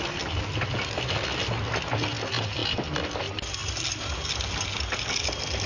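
Toy steam locomotive and freight wagons running along model track: a low motor hum under rapid, irregular clicking of wheels over the rail joints.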